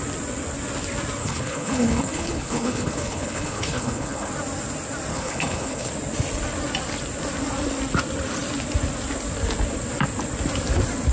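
Insects buzzing steadily, with a few faint clicks and one sharper knock about ten seconds in.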